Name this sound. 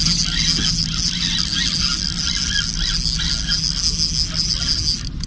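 fishing reel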